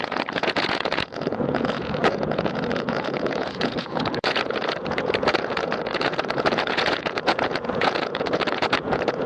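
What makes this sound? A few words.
wind noise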